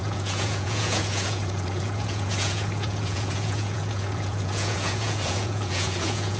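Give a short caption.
Lamb curry broth simmering and bubbling in a pot on the stove, a steady liquid hiss with a constant low hum underneath.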